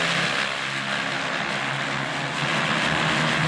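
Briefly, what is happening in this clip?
Engines of a field of KTM racing motorcycles passing at racing speed, the noise swelling and easing in waves as groups of bikes go by.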